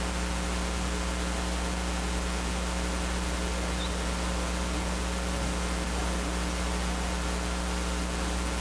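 Steady hiss with a low electrical mains hum, unchanging throughout: the noise of the sound feed with nothing else on it.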